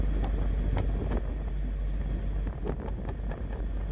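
Steady low engine rumble, with a few light clicks scattered through it.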